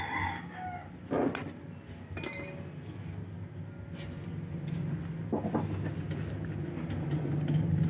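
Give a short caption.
Scattered light metallic clicks and taps of hand tools on the valve adjusters and rocker arms of a Honda Click 125 engine during a valve clearance adjustment.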